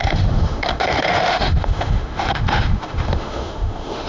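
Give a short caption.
Close-up handling noise on an action camera set in the snow: uneven loud bursts of rubbing and scraping of snow and clothing against the camera.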